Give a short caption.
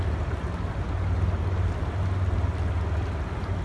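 Steady rush of a creek flowing over rocks.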